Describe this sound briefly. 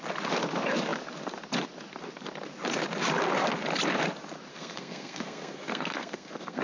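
Dry leaf litter crunching and rustling in irregular bursts as someone moves about on the forest floor.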